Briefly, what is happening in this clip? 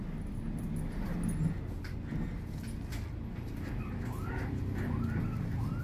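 City bus engine idling steadily, heard from inside the cabin, with a few sharp clicks.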